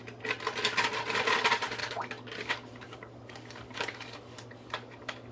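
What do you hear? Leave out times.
Kitchen handling sounds: rustling and scattered clicks and taps as a stick of butter is unwrapped and put into a stand mixer's steel bowl and hands work at the mixer.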